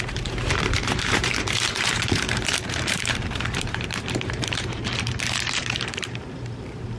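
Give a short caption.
Crinkly silver foil cat toy with yarn streamers crackling and rustling in irregular bursts as it is poked at a cat and bitten.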